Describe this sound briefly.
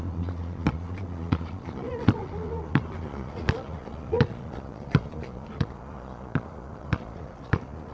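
Basketball being dribbled on an asphalt lot.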